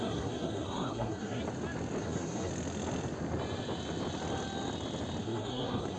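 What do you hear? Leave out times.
Motorcycles running close by at low speed, heard from a moving motorcycle as a steady, loud rush of engine and road noise, with people shouting now and then.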